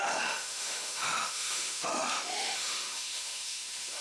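A man's pained, breathy gasps and groans in three short outbursts, his reaction to the burn of extremely spicy food.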